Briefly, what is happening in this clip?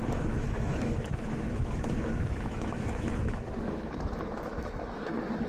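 Wind rushing over an action camera's microphone on a moving electric mountain bike.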